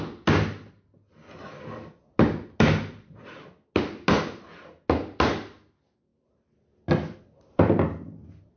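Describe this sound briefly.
Wooden cabinet panels being knocked together by hand as the shelves are fitted into the sides of a shoe rack: a long series of irregular sharp thuds, broken by a couple of short pauses.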